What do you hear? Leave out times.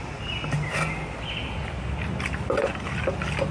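Melted paraffin wax sloshing inside a hollow dried gourd as it is swirled and tilted to coat the inside walls.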